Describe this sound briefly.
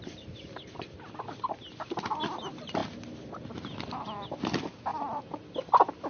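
A flock of domestic hens and roosters clucking continuously while foraging, with many short overlapping calls.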